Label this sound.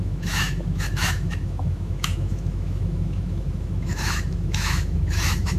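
vegetable peeler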